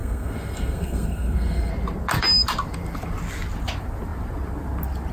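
kWeld spot welder firing a pulse through a glass fuse's wire lead onto an 18650 cell terminal: one sharp snap about two seconds in, with a brief high ringing and a smaller click just after. A steady low hum runs underneath.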